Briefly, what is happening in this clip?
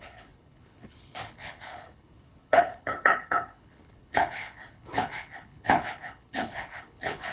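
Knife chopping on a wooden cutting board: a few scattered knocks.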